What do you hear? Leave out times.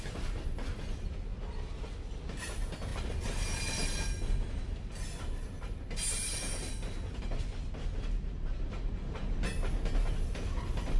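Freight cars (tank car, boxcars and hopper cars) rolling past close by: a steady low rumble and clatter of steel wheels on the rails, with high-pitched wheel squeal coming and going in several stretches.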